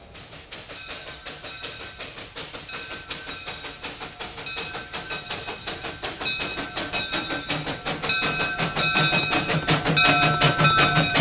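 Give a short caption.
Sandy River & Rangeley Lakes No. 6, a 2-foot gauge steam locomotive, passing close with its train.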